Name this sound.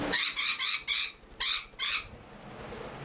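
parrot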